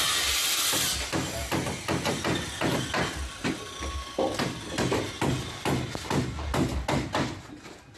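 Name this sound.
hammer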